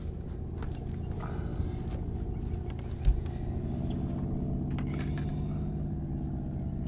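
Bass boat's outboard motor running steadily at low speed, with a single thump about three seconds in.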